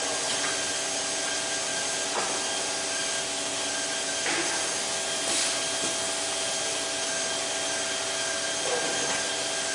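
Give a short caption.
Amada Wasino Meister G3 CNC surface grinder running with a steady hum that carries several constant whining tones.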